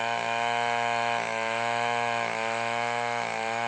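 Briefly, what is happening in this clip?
Two-stroke chainsaw running at high revs under load, ripping lengthwise through a large bayur log.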